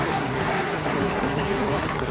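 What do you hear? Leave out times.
2009 Kawasaki ZX-6R's inline-four engine running at high revs under heavy wind rush.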